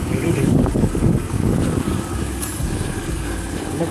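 Motor scooter running at low speed, a steady low rumble with wind on the microphone. Faint voices are heard briefly about a second in.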